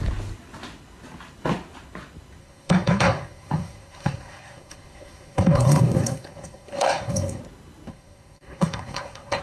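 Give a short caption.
Scattered plastic clicks and knocks as the washing machine's plastic detergent drawer is pulled out and handled.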